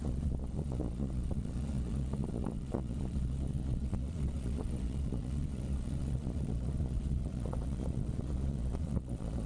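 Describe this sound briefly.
Motorcycle riding along with its engine running steadily under heavy wind noise on the microphone, with a few faint knocks now and then.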